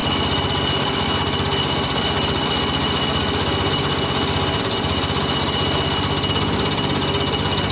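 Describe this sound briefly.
A motor-driven machine running steadily and continuously, with a rapid hammering character.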